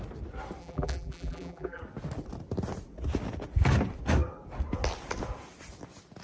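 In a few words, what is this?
knocks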